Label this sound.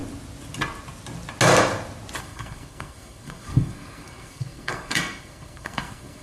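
metal toy parts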